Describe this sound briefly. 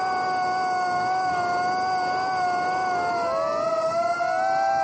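Twin electric propeller motors of a foam model glider whining steadily at speed, with wind rush underneath.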